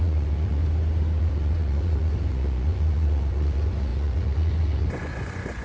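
Loud, steady low engine-like rumble that cuts off abruptly about four and a half seconds in. After the cut comes a quieter passage with a thin, steady high tone.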